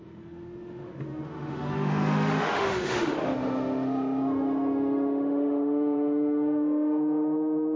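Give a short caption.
Chevrolet Camaro SS's 6.2-litre V8 accelerating hard from a standing start.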